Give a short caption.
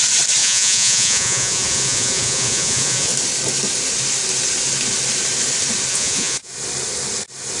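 Sliced onions frying in hot fat in an aluminium pot.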